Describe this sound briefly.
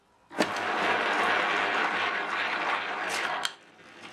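Tabletop wet grinder churning soaked idli rice and water between its stone rollers.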